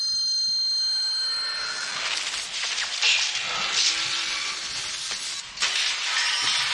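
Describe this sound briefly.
Film soundtrack of an action scene.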